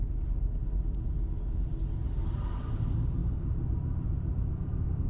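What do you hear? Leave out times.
Car interior noise while driving slowly on wet pavement: a steady low engine and road rumble.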